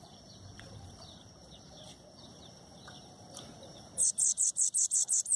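Bananaquit (sibite) singing: after a few faint chirps, a loud, fast run of high, thin notes, about six a second and some slurring downward, bursts out about three and a half seconds in and lasts a couple of seconds.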